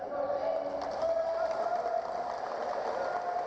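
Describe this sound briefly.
Sharp badminton racket strikes on the shuttlecock, heard as scattered single hits over continuous chatter from the crowd of spectators.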